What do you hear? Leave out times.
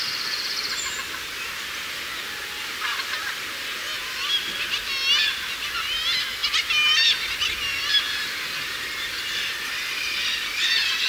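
Many seabirds calling at once: a dense, overlapping chatter of calls.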